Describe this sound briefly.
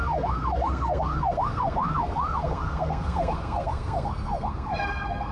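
Emergency vehicle siren in a fast yelp.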